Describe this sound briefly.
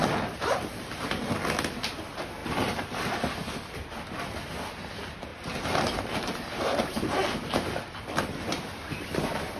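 Scuffing, rustling and dull thumps of a person grappling a grappling dummy on foam mats.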